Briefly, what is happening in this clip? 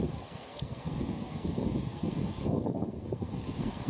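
A honeybee swarm flying overhead.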